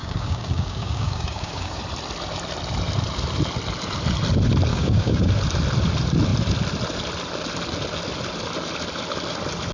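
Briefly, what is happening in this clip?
Water gushing from a solar tubewell's 5-inch delivery pipe and splashing into a concrete tank, a steady rushing hiss.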